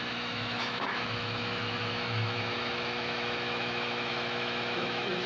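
Hot air rework gun blowing steadily onto a chip on a circuit board: an even hiss of air with a low steady hum beneath it. A brief click sounds about half a second in.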